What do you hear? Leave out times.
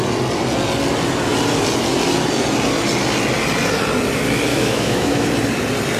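A field of modified race cars' V8 engines running at racing speed on an oval track. The engine pitch rises and falls over and over as the cars come around the track and pass.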